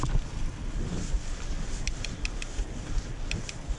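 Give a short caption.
Wind buffeting the microphone of a camera on a moving bicycle, a steady low rumble.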